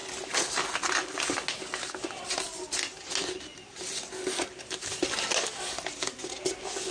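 A sheet of printer paper being folded and creased by hand into an origami turtle: intermittent rustling and crinkling with small crisp clicks as the folds are pressed flat. A faint steady hum runs underneath.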